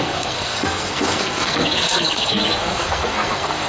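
A few sharp metal knocks and clinks of hand tools and a bar being worked against the engine under the car. About one and a half seconds in, a bird sings a quick, even run of short falling notes lasting about a second.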